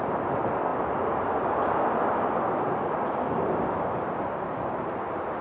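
Steady rushing jet noise from a Boeing 777 freighter on approach to land. It swells slightly about one and a half seconds in and eases off toward the end.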